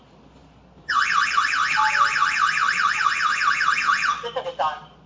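A PG106 security alarm host's built-in siren wails in fast repeated rising sweeps, about five a second, for roughly three seconds and then cuts off. It is an emergency alarm triggered from the phone app, then silenced by disarming. Short rising chirps from the unit come just before the siren starts and again just after it stops.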